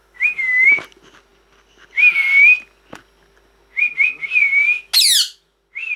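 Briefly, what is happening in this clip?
Young rose-ringed parakeets calling: short calls that bend up and down in pitch, alternating with fast runs of rapidly repeated notes, one burst after another with brief pauses between.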